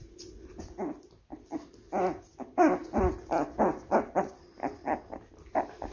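Yorkie puppy yapping and yipping in play, a run of about a dozen short, high calls at roughly two to three a second, loudest in the middle.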